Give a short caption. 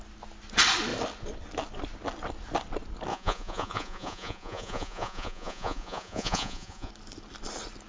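Close-miked eating sounds: biting into and chewing pan-fried dumplings dipped in chili sauce, a run of short, wet clicks and smacks.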